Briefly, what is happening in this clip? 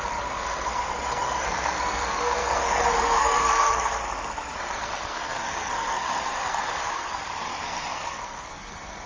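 Solaris Urbino 8.6 midibus's diesel engine running and pulling away from the stop.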